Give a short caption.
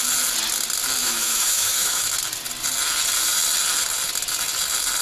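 Electric arc welding of steel: the arc gives a continuous, even crackle and sizzle as a bead is laid.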